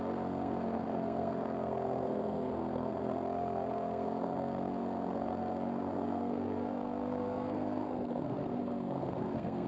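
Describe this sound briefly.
Dirt-track hobby stock race car's engine heard from inside the cockpit at racing speed, running hard and loud. Its pitch falls and climbs again several times as the car laps the oval.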